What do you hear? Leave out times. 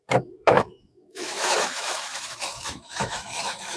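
A few short knocks.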